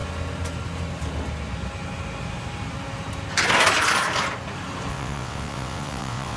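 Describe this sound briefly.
Vehicle engines idling steadily.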